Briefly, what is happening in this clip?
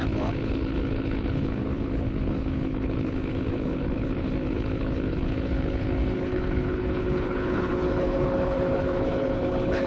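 Honda XRE 300's single-cylinder engine running steadily at highway cruising speed, heard from the handlebars with wind rushing over the microphone.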